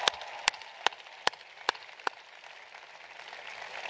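A man's hands clapping close to the microphone, about seven claps at an even pace of roughly two and a half a second, stopping a little over two seconds in. Steady applause from a large audience runs underneath.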